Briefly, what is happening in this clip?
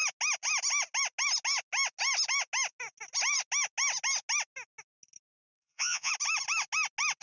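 Buff-banded rail calling.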